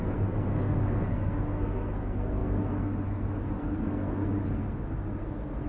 Foley, Street, Helicopter, Distant
Helicopter, Street